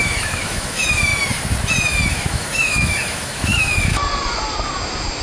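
A bird's repeated harsh calls, about one a second, each falling slightly in pitch; after a cut about three and a half seconds in, the calls come lower and longer.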